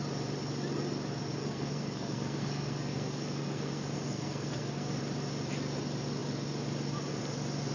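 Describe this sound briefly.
Steady outdoor background: a constant low hum with a high, even insect chirring over it, unchanging throughout.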